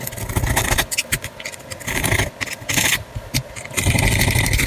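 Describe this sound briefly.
A small metal spatula scraping over the bare metal mid-frame of a Xiaomi Redmi Note 10S phone. It goes in short, irregular scraping strokes, with sharp little clicks between them.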